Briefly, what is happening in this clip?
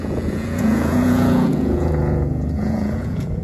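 Engines of off-road vehicles driving and accelerating on sand dunes, the pitch rising and falling as they rev. The sound changes abruptly a few times.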